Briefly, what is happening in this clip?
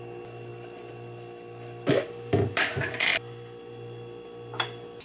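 Chopped garlic, onion, carrot and zucchini sizzling in oil as they are stir-fried in a small saucepan, with a utensil stirring and scraping.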